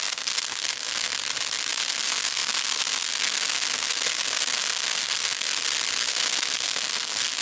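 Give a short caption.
Firework fountain hissing as it sprays sparks.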